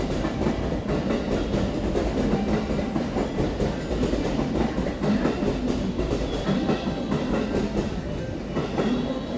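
Freight train passing through the station: a steady rumble with a rapid clatter of wagon wheels over the rail joints, easing slightly near the end.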